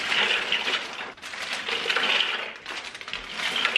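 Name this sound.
pasta pouring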